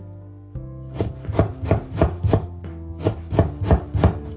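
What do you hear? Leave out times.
Kitchen knife slicing burdock root into thin rounds on a wooden cutting board.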